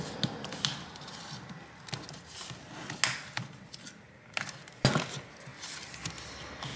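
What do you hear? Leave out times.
Plastic scraping and scattered sharp clicks as a replacement battery pack is pushed and shifted into the battery bay of an Acer Aspire E5-575 laptop, which is reluctant to lock into position.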